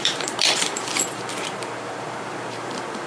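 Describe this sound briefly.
A tape measure and a nylon strap panel being handled.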